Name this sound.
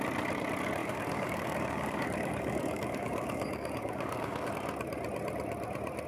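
tractor engine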